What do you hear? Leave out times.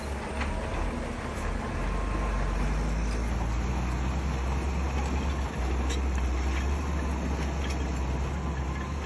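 Heavy earthmoving machinery at work: large diesel engines running with a deep, steady rumble under a noisy mechanical clatter.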